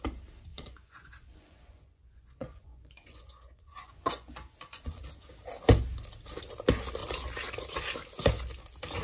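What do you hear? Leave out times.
Hand whisk beating thick cake batter in a stainless steel bowl: wet, sticky stirring with the wire whisk clicking and scraping against the metal sides.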